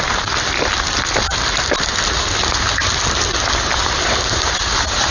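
Irregular crunching and crackling of footsteps on a gravel path over a steady hiss, cutting off suddenly near the end.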